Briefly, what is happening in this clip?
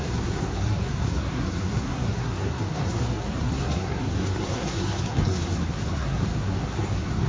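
Steady kitchen background hum and hiss, with a few light, sharp clicks and taps as a knife skins and trims sea bream fillets on a plastic cutting board.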